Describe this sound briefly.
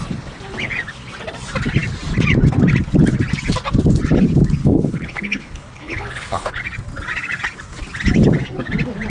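A small flock of domestic geese calling with many short calls.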